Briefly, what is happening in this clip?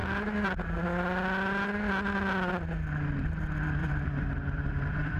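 IAME Parilla 125cc KZ shifter kart's two-stroke engine running hard, its pitch rising and falling with throttle and gear changes, under a low rumble of wind on the microphone.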